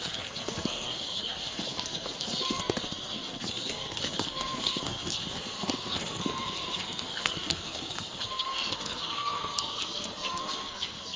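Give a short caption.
Hundreds of young chicks peeping at once: a dense, continuous chorus of high-pitched cheeps, with scattered scuffs and taps in the wood-shaving litter.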